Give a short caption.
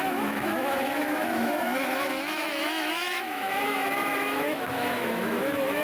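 Several kartcross buggies racing on dirt, their high-revving motorcycle engines overlapping. Each rises and falls in pitch as the cars accelerate and back off through the bends.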